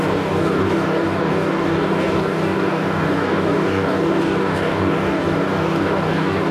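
Steady, even hum of a diode laser hair removal machine's cooling system running while the laser is not firing, with a brief rustle near the start.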